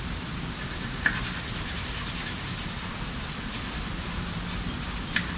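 Graphite pencil scratching faintly on drawing paper in quick, repeated shading strokes. The strokes start about half a second in and ease briefly midway.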